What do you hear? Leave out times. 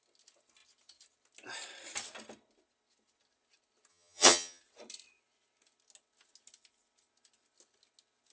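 Small clicks and rattles of plastic and metal parts as a laser printer fuser assembly is handled and its wires and connectors are fitted.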